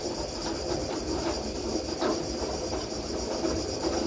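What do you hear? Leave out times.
Steady, high-pitched chirring of insects, with a few scattered knocks.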